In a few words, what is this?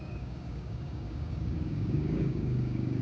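rumble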